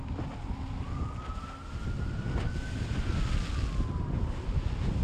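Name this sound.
siren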